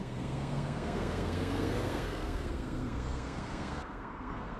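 A motor vehicle passing close on the road, its engine and tyre noise swelling to a peak about two seconds in and fading, over a steady rush of road noise; the high hiss drops away near the end.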